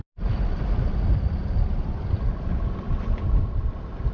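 Steady low rumble of a small fishing boat under way, its engine running with wind buffeting the microphone. The sound cuts out completely for an instant about a third of a second in.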